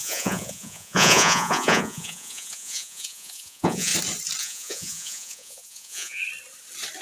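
Burnt, smouldering wiring harness of a Fiat 480 tractor hissing and crackling, in irregular bursts with clicks, the loudest rush about a second in.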